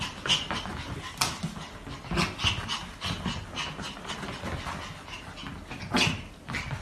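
Pomeranian puppy panting in short, irregular breaths as it bounces around in play, with a louder burst about six seconds in.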